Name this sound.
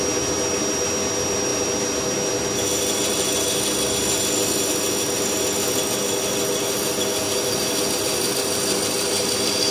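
band saw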